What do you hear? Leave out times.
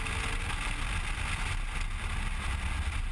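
Porsche Boxster's flat-six engine revving up and down through an autocross run, with heavy wind buffeting on the microphone.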